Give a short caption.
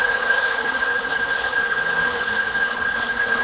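Many bees buzzing around a flowering tree.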